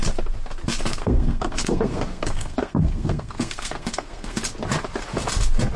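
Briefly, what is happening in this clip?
Irregular wooden knocks, thuds and scrapes as firewood logs are handled, mixed with footsteps on a wooden plank floor.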